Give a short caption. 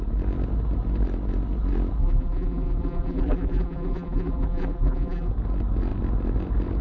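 Wind buffeting a bike-mounted action camera's microphone at around 35–43 km/h, a steady low rumble with road and tyre noise under it, and a few faint clicks.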